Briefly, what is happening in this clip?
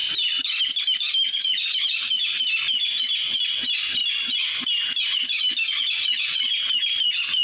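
Barred rail calling in a recorded call track used as a trapping lure: a fast, continuous run of harsh, high repeated notes.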